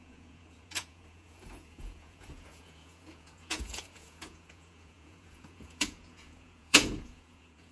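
A wooden interior door being handled: four sharp knocks and a few softer bumps, the loudest about six and a half seconds in, over a steady low hum. The hum cuts off just before the end.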